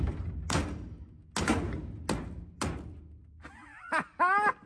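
Two claw hammers striking a combination padlock on a steel chain from both sides, about five sharp metal blows with short ringing, trying to knock the lock open. Near the end a short, loud shout from a voice.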